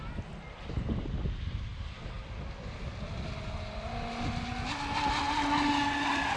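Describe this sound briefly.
Electric RC speedboat on 12S batteries running out on the water.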